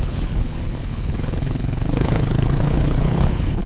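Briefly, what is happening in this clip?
Dirt bike engine under way, heard from the rider's helmet, with the throttle opening and closing as it rides an offroad trail.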